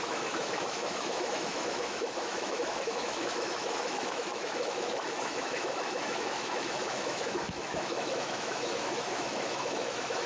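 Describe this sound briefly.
Steady rush of running and trickling water from aquarium filtration and pumps in a room full of fish tanks.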